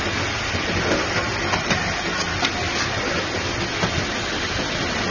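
Friction card feeder and paper banding machine running: a steady mechanical hiss with irregular sharp clicks as the cards are fed and pushed along the conveyor.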